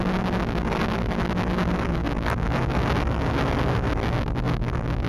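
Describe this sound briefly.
Radio-controlled model plane's motor and propeller running, its pitch shifting up and down with the throttle, with wind rushing over the microphone.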